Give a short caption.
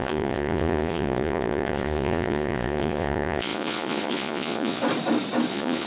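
Steam locomotive working hard up a steep bank.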